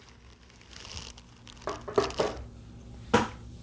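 Off-camera handling of a plastic toy figure: soft rustling and scraping, then a sharp plastic click about three and a half seconds in.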